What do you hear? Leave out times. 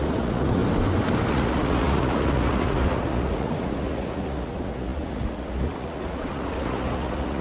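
Sea surf breaking and washing over the rocks of a breakwater, with wind buffeting the microphone.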